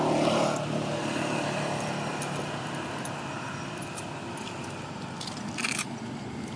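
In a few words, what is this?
road traffic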